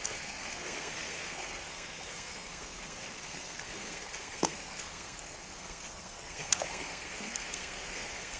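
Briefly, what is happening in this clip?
Río Najerilla flowing: a steady rush of river water that slowly swells and eases, with a handful of short sharp clicks standing out above it.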